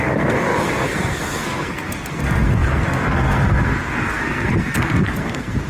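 Wind buffeting the microphone: a low, uneven rumble that swells and eases.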